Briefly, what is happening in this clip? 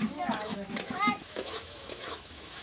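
Metal spatula scraping and stirring a thick masala in an iron kadai, with a low sizzle of frying.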